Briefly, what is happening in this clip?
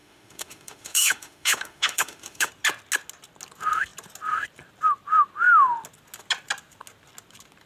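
Caged Indian ringneck parakeet (rose-ringed parakeet) chattering in quick squeaky, whistled notes, with many sharp clicks in between.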